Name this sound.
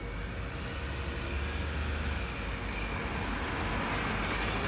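vehicle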